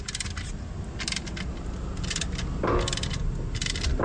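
Ratchet wrench clicking in short bursts, about once a second, as it tightens an X-chock wheel stabiliser between a trailer's tandem tires, with metal clinks and one louder knock near three seconds in.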